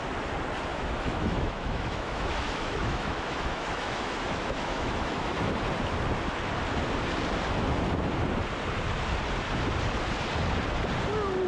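Rushing whitewater of a river rapid heard close up from the canoe, a steady loud wash of water. Near the end there is a short falling tone.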